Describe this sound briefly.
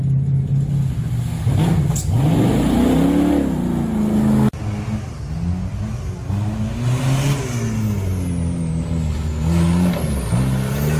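Off-road 4x4 engines revving hard at full throttle, the pitch climbing and falling over and over.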